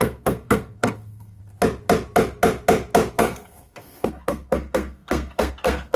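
A hammer driving metal cable staples into a wooden ceiling joist to fasten electrical cable. The light strikes come quickly, about four a second, in three runs with short pauses between, each strike ringing briefly.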